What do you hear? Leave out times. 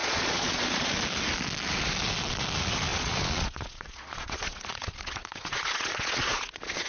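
Velcro hook-and-loop strips being pulled apart again and again, each pull a long, dense, crunchy crackling rip, with short pauses between pulls.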